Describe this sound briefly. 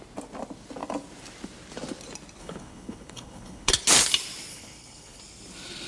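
Film soundtrack played over a hall's speakers: a can of Perri-Air canned air is fumbled with.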